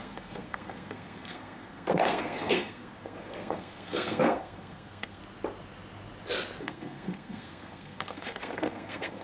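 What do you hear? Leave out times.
A kitten rustling and crinkling a paper gift bag as it paws at it and climbs inside.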